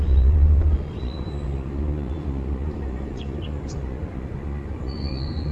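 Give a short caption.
Birds calling over a steady low rumble of outdoor background noise.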